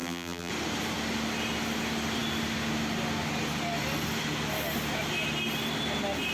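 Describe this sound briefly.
A steady low engine hum over a continuous wash of outdoor traffic noise, with people talking in the background.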